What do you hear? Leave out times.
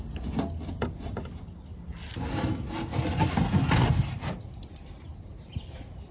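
Handling noise from taking apart an old LG stereo's casing.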